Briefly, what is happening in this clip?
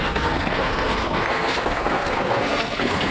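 Wind buffeting the microphone while moving across the ice, with faint irregular crunching underneath.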